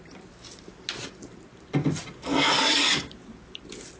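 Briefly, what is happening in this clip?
Stanley No. 22 wooden-bodied smoothing plane taking thin shavings off a board.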